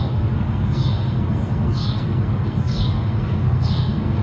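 2019 Yamaha MT-07's parallel-twin engine idling through an aftermarket exhaust, a low steady rumble. A small bird chirps over it, a short falling note about once a second.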